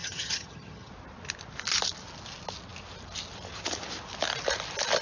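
Intermittent crinkling and crunching close to the microphone, a string of short sharp crackles with the loudest crunch about one and a half seconds in.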